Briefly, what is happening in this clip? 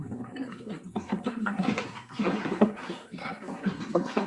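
Newborn piglets handled in a box: short irregular rustles, scrapes and soft grunts as they are lifted out one after another.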